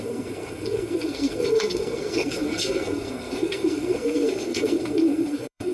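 Domestic pigeons cooing continuously, a low, wavering coo, with a couple of short clicks.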